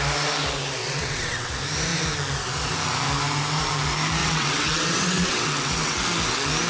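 X8 octocopter's electric motors and propellers humming and whining under heavy thrust while towing, the pitch rising and falling as the throttle changes, over a rushing noise. The sound cuts off abruptly near the end.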